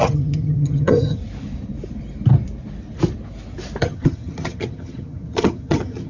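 Scattered knocks and clinks of cooking: a wooden spoon against a non-stick pot while butter melts in it, and kitchen utensils being handled, about ten separate taps.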